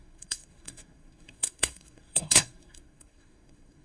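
King crab leg shell being snipped with kitchen scissors and cracked apart by hand: a few sharp clicks and cracks, the loudest about two and a half seconds in.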